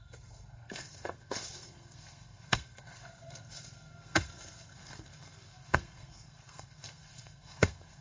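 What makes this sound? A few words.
tool strikes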